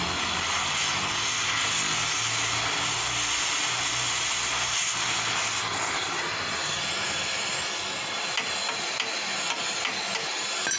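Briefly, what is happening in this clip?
Oxy-acetylene gas torch hissing steadily as its flame heats a rivet on a steel truck chassis rail.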